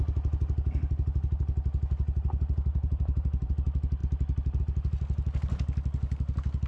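Dirt bike engines running steadily at low speed, an even rapid pulsing with no revving, as the bikes creep along a rough trail.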